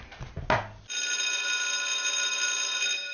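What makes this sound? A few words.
bell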